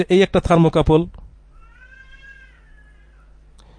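A man's voice speaks briefly in the first second. About two seconds in comes a faint, high, drawn-out call that bends gently in pitch and lasts about a second.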